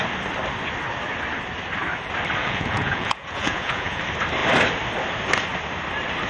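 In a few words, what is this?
outdoor noise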